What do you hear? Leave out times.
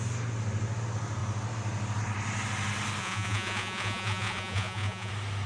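Road traffic: a steady low engine drone from loaded cargo trucks driving by, with road noise.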